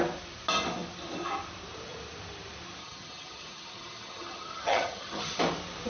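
Steel spatula stirring and scraping chopped banana flower around a steel pan over a gas flame, with a steady sizzle from the frying. Sharp scrapes against the pan come twice about a second in and twice near the end, with a quieter stretch of plain sizzling in between.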